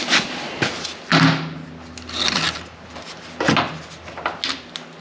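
Workshop handling noises: one sharp clunk a little over a second in, then a few lighter knocks and clicks as things are moved about.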